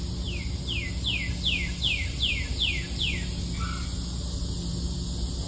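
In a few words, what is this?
bird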